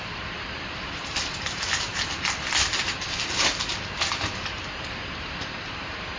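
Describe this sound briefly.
Plastic wrapper of a football trading-card pack being torn open and crinkled by hand.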